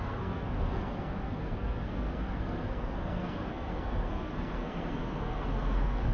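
Steady rushing noise of a scooter ride: wind rumbling on the microphone and tyres rolling over asphalt, a little louder near the end.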